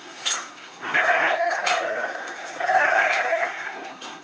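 Sheep bleating: two long, wavering bleats one after the other, the second shorter. A sharp click comes just before them.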